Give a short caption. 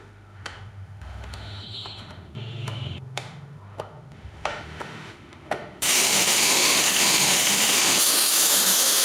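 Light clicks and taps.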